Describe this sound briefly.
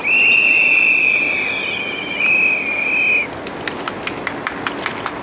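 Kamioka Railway KM-100 diesel railcar sounding its horn.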